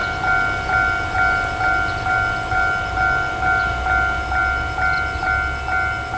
Xuejin Rd., Wujie Township - At railroad crossing
At railroad crossing, Close to the track, Traffic Sound, Trains traveling through
Zoom H6 MS+ Rode NT4
Yilan County, Taiwan, 25 July 2014, 18:06